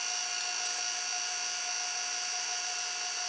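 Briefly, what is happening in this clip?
Electric tilt-head stand mixer running with a steady whine as it beats cake batter.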